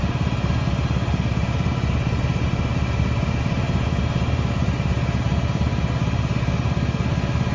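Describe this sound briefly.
Aircraft engine drone heard from inside the cabin.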